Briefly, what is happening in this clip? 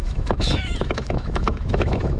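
Wind rumbling on the microphone over water lapping at a plastic sit-on-top kayak.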